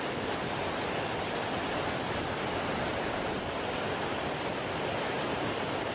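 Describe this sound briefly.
Fast mountain river running over rocks: a loud, steady rush of whitewater, the stream high with snowmelt.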